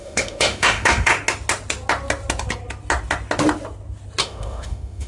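Fingers tapping and clicking on the phone box's yellow cardboard accessory tray: a quick run of sharp taps, about six a second for some three seconds, then two or three more.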